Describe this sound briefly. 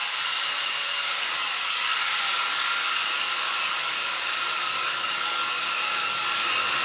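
Pinzgauer off-road truck driving up through deep snow, its engine running steadily and growing louder as it comes closer.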